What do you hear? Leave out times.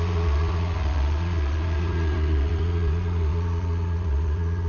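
John Deere 6140M tractor engine running steadily under load while pulling a slurry tanker.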